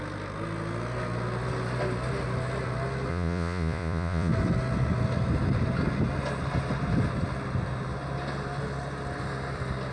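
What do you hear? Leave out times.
Kubota M6040SU tractor's diesel engine running steadily under load as it pulls a disc plough through dry field soil.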